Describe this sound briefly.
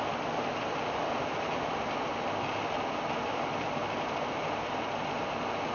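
Steady driving noise of a 1985 Hobby 600 motorhome on a Fiat Ducato base cruising at about 95 km/h: an even rush of road and wind noise over a constant low engine drone.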